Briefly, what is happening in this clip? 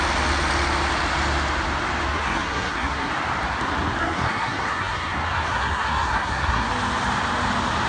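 Highway traffic with heavy diesel trucks passing.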